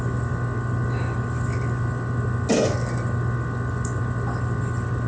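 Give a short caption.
An adjustable floor lamp's arm being handled and repositioned.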